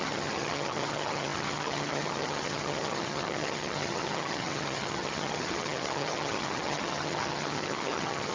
Leona Heights park creek, upstream ---- Oakland - Leona Heights park creek, upstream ---- Oakland
water roaring and rushing through a narrow canyon of Leona ... this is my favorite East Bay creek and hike alongside of it... It doesn't look like on a picture from above, but Leona canyon is actually very beautiful and it holds some of the last first grove redwoods in East Bay
Alameda County, California, United States of America, 7 March 2010, 03:10